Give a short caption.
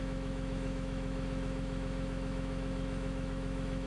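Vehicle engine running steadily with a constant drone.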